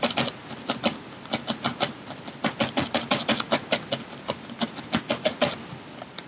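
Felting needle jabbing rapidly into wool roving against a foam pad, a quick even run of soft pokes several a second as a wool stem is felted onto a felted pumpkin. The pokes stop about five and a half seconds in, followed by a single louder click at the end.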